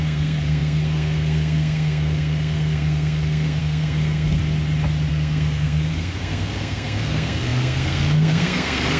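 A 2008 GMC Sierra 1500's 4.3-litre V6 idles steadily, heard from inside the cab. In the last few seconds it is revved, and its pitch rises with a peak about eight seconds in.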